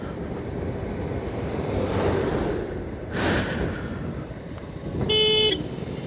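Motorcycle riding along a road with steady engine and wind rumble and a brief rush of noise past the midpoint; a vehicle horn sounds once for about half a second near the end.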